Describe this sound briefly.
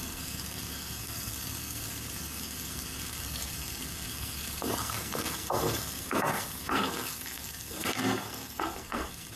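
Thick papaya halwa sizzling softly in ghee in a kadai.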